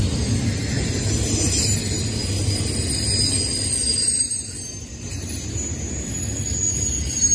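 Double-stack intermodal container well cars rolling past: a steady low rumble of wheels and cars that eases briefly about halfway through, with faint high wheel squeals over it.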